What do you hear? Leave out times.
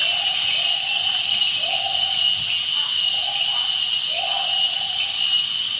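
Amazon rainforest at night.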